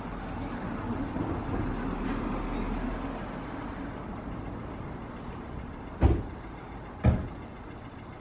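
Street traffic rumbling past, loudest over the first few seconds and then easing off. Near the end come two sharp thumps, about a second apart.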